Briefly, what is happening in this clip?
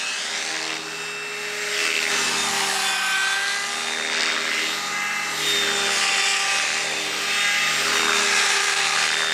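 Electric Stretch Protos RC helicopter flying 3D aerobatics.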